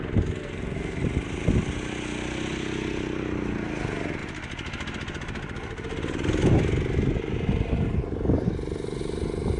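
Small go-kart engine running hard and revving as the kart spins donuts through wet mud; the revs fall away around the middle, then pick up again.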